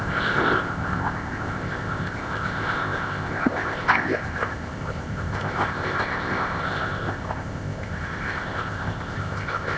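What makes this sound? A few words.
waves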